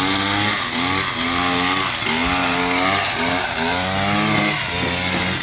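Gas string trimmer's small engine running, its pitch rising and falling over and over as the throttle is worked.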